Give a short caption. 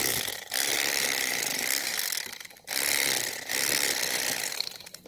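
Electric fillet knife buzzing as its serrated reciprocating blades cut through a walleye. It is switched on and off repeatedly: a few short bursts.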